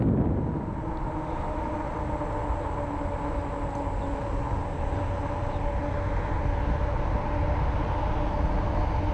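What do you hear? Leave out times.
RadRover fat-tire e-bike rolling steadily along a paved trail: a steady whine from the bike, over wind rumble on the microphone.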